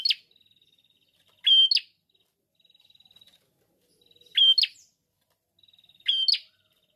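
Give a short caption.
Caged tailorbird calling.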